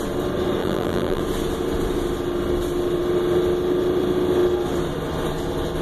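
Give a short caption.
2009 Orion VII transit bus heard from inside the cabin while running: a steady low rumble from the engine and drivetrain.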